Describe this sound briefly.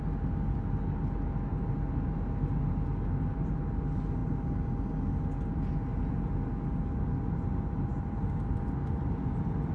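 Steady cabin drone of an Airbus A320 airliner in flight, heard from inside the cabin beside the wing: jet engine and airflow noise with a thin steady whine.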